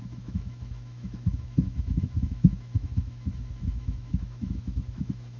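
Computer keyboard being typed on in quick, uneven succession, the keystrokes heard as dull low thuds over a steady low hum; the typing stops about five seconds in.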